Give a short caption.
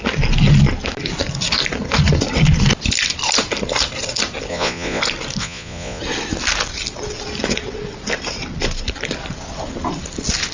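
Close-miked eating: bites into a burger and fries with wet chewing, mouth clicks and crunches coming in clusters.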